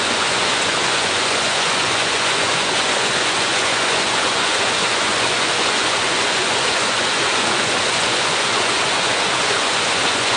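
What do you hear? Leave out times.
Rocky forest stream rushing and splashing over boulders in small cascades.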